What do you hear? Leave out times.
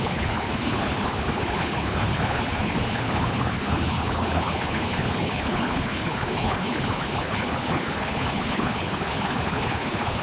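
Steady rush of whitewater cascading over boulders at a river falls.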